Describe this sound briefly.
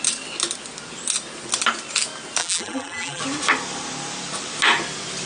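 Meat cleaver chopping pumpkin on a round wooden chopping block: irregular sharp knocks of the blade striking the wood.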